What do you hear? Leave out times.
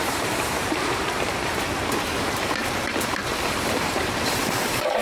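Hilsa fish and taro-leaf curry simmering and sizzling in a wok over a wood fire: a steady hiss with scattered sharp clicks and pops.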